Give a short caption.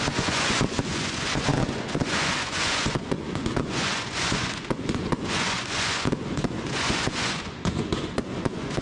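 Fireworks display.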